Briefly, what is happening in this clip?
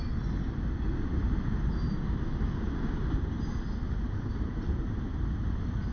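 Double-stack intermodal freight cars rolling steadily through a grade crossing: a continuous low rumble of wheels on rail, with brief high-pitched squeals now and then.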